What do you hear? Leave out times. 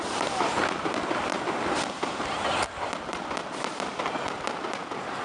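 Fireworks display.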